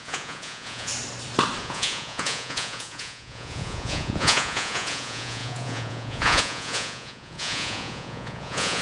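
Irregular sharp cracks of air-powered game guns firing in a skirmish. The loudest come about four and a half and six and a half seconds in.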